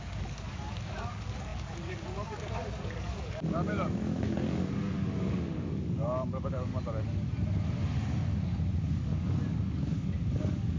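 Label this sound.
motorcycle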